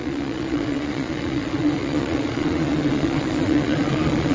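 Diesel freight train passing at a steady pace: a continuous rumble with a steady droning tone, slowly growing louder.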